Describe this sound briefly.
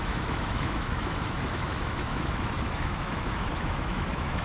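River water flowing steadily, with wind rumbling on the microphone.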